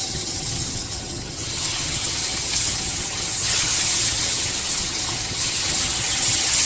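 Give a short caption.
Seasoned boneless chicken thighs sizzling on a hot flat-top griddle as pieces are laid down one after another: a steady frying hiss.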